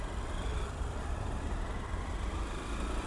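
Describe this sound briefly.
Small single-cylinder Honda motorcycle engine running at low speed while filtering through slow city traffic, under a steady low rumble of road and wind noise, with the surrounding cars' traffic noise.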